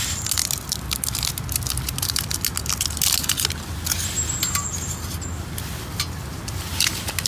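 Crinkling and tearing of the foil wrapping as Esbit solid-fuel tablets are unwrapped by hand: an irregular run of sharp crackles and clicks. Under it is a steady low hum of distant city noise.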